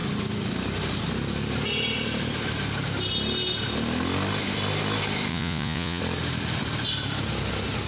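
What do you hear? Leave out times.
Suzuki Hayate scooter's single-cylinder four-stroke engine running through an aftermarket Exos X6 slip-on exhaust.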